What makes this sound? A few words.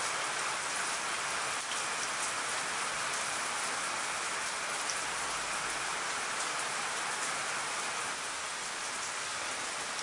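rain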